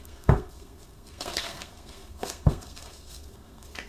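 A deck of tarot cards being shuffled by hand: soft card rustling with a few short knocks, the loudest about half a second in and two more close together about two and a half seconds in.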